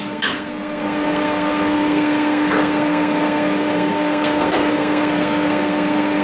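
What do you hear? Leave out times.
Steady hum and fan noise from a TIG welding set, with a held pitched tone, during tack welding of stainless steel sheet.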